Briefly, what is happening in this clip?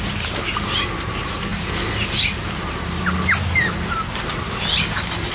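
Puppies playing and tussling in grass, giving short high squeaks and yips scattered throughout, over a low steady hum.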